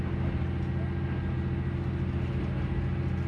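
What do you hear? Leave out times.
Diesel railcar's engine running steadily under way, with the low hum of the train in motion.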